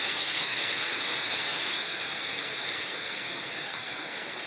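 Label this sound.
background hiss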